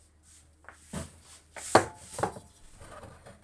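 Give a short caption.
A metal spray paint can being handled and turned in the hand.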